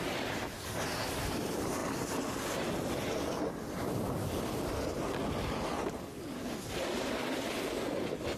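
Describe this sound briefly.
Wind rushing over an action camera's microphone while riding a snowboard downhill, with the hiss and scrape of the board's edges on packed, groomed snow. The rush swells and dips as the rider turns.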